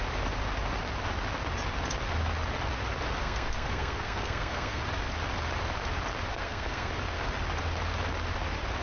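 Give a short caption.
Steady rain falling: a dense, even hiss with scattered sharp drop ticks and a low rumble underneath.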